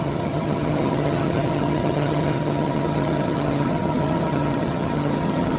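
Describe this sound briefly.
Interior of a 1994 TMC RTS transit bus running at steady speed: its Detroit Diesel Series 50 engine and drivetrain make an even drone with a steady high whine over road noise. There are a couple of faint clicks or rattles.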